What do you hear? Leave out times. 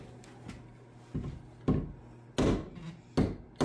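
A steel hammer driving a wooden wedge into the kerf of a hickory axe handle to fix the head: a few light taps.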